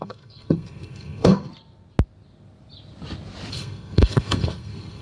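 Plastic juice bottle tossed in a bottle flip, knocking down onto wooden deck boards: a few sharp knocks, the loudest about one and a half seconds in, then a quick cluster of knocks about four seconds in as it ends up standing on its cap.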